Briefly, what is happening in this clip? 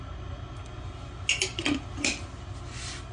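Small glass jar clinking as it is handled and set down.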